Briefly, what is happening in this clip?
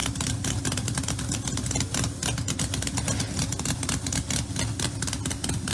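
Nitrous-fed Pat Musi V8 of a Pro Mod drag car idling loudly through open zoomie headers, a fast, choppy rumble.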